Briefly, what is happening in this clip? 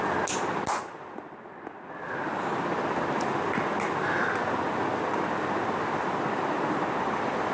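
Steady background hiss, broken by two pairs of sharp clicks.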